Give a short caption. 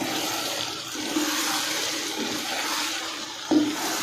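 Wooden spatula stirring diced potatoes and green bell pepper in a non-stick wok, with repeated knocks and scrapes against the pan.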